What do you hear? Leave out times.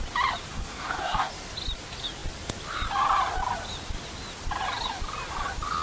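A flock of cranes calling in flight: many short, rolling bugling calls overlapping one after another, with no pause.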